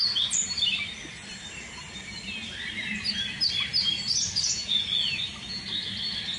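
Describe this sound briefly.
Songbirds singing.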